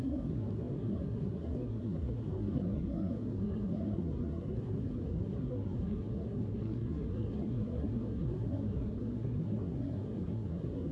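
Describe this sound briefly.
Steady jet engine and airflow noise heard inside an airliner cabin during the climb after takeoff: a low, even rumble.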